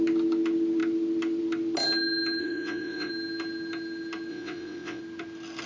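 Sessions mantle clock ticking steadily as the ring of an earlier strike fades. About two seconds in it strikes once, a sharp stroke that rings on and slowly dies away, made by turning the minute hand to set off the striking.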